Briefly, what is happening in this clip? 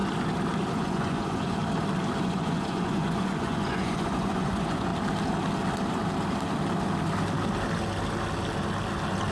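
Water swirling and rushing steadily down a whirlpool's drain hole.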